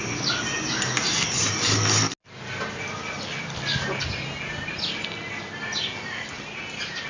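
Small birds chirping in the background: many short, quick, falling chirps, repeated throughout. The sound cuts out completely for a moment about two seconds in.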